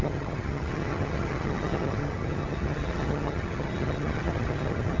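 Motorcycle riding along a road, heard from the rider's seat: steady engine running under a heavy rush of wind and road noise on the microphone.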